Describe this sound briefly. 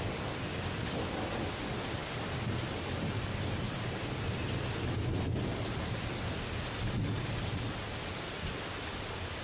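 Steady rain.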